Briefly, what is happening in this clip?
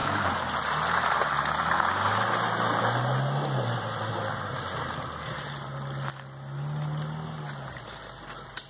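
Suzuki Vitara's engine revving up and down again and again as it drives through mud on a dirt track, heard from outside the vehicle.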